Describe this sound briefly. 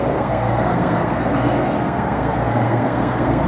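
Truck engines running slowly past as the parade floats and trucks roll by, with a steady low engine hum and people talking in the crowd.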